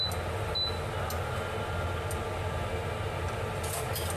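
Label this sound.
cooktop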